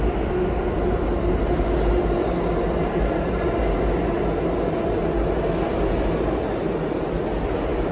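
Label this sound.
subway train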